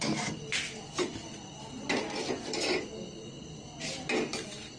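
Spoon clinking and scraping against a metal cooking pot while rice and chicken are layered for biryani: a few sharp clinks, a longer stretch of scraping about two to three seconds in, and the loudest clink near the end.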